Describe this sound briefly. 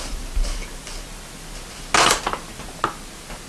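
Plastic supplement containers set down and handled on a table: a protein-powder tub, a pouch and shaker cups giving a string of sharp knocks and clatters.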